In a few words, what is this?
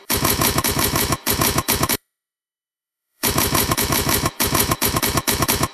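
typewriter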